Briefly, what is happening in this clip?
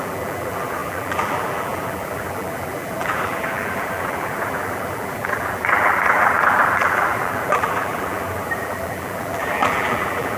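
Badminton rally: sharp racket strikes on the shuttlecock.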